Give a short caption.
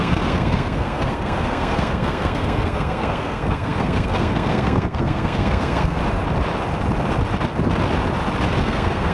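Wind rushing over an SJ4000 action camera's microphone on a moving motorcycle: a loud, steady roar of wind and road noise that hides any engine tone.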